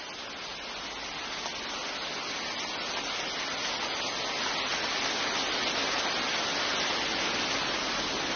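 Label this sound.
rain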